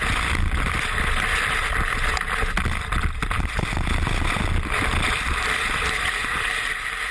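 Skis sliding over snow: a steady hissing scrape of the ski bases and edges, with wind rumbling on the microphone, dropping away near the end.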